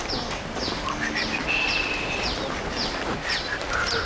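A bird calling with a steady series of short notes, each falling in pitch, repeated about every half second.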